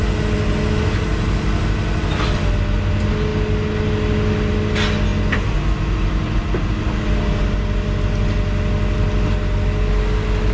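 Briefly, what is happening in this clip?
Volvo EC220E excavator's diesel engine running steadily under load, heard from inside the cab, with a hydraulic whine that comes and goes as the boom and paving grab are worked.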